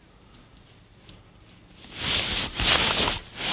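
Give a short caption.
Rustling of a rain suit as the angler lifts and works the fishing rod.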